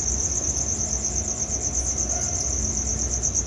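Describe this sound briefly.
Crickets chirping steadily in the background: a continuous high-pitched trill with a rapid pulse that holds for the whole stretch.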